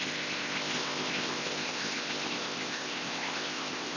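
Steady sound of running water at a swimming pool, an even rushing with no breaks.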